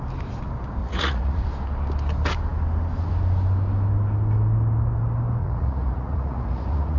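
A 2018 Jeep Wrangler Sahara's engine idling with a steady low hum; the idle rises slightly about two and a half seconds in and settles back about three seconds later. Two light clicks come early in the hum.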